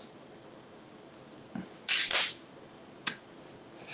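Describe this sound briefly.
A quick run of short sharp clicks, one louder click a little later.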